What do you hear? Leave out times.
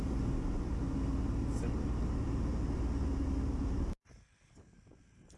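Steady low rumble of road and engine noise heard inside a moving car's cabin.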